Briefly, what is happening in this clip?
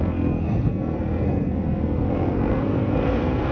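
A Honda CRF250L's single-cylinder four-stroke engine runs steadily under way on a dirt track, with a few short knocks.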